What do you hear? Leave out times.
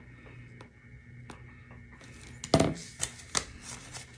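Paper and plastic rustling with scattered clicks as a ring binder's pages and cash envelopes are handled and turned.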